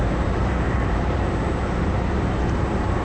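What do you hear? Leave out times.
Steady room noise from fans and ventilation: an even low hum and hiss with a thin, steady high tone.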